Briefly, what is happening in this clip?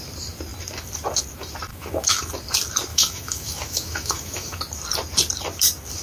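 Chewing and biting on a chicken drumstick and rice, with many short, irregular mouth clicks and smacks.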